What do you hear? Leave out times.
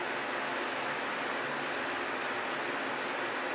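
Steady machine drone with a hiss, unchanging throughout.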